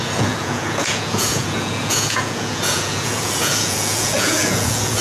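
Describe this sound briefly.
A butcher's cleaver chopping a mutton leg on a wooden chopping block.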